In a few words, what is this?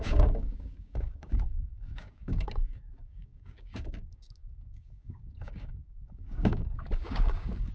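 boat handling noise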